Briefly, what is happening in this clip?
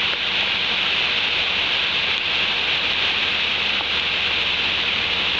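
Steady rain falling, an even hiss.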